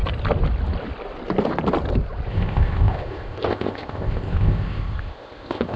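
Wind buffeting the microphone over choppy sea around a small open fishing boat, a steady low rumble with scattered clicks and knocks.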